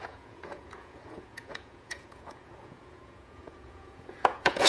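Light clicks and taps of metal bolts and washers being set through the holes of a wooden side shelf and upright. A quick run of louder clicks comes near the end.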